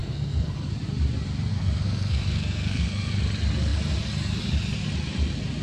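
Wind buffeting the microphone in uneven gusts of low rumble, over a steady high hiss of outdoor background noise.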